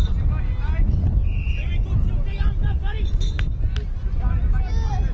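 Distant shouts and calls of footballers and onlookers across the ground, over heavy wind rumble on the microphone, with a single sharp knock about three and a half seconds in.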